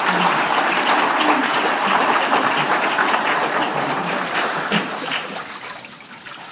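Congregation applauding, a dense patter of many hands that fades away over the last couple of seconds, with water sloshing in the baptistry as the newly baptized woman wades out.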